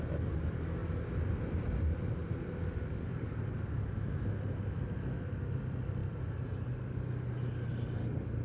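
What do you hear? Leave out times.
Motorcycle engine running steadily while riding, with road and wind noise.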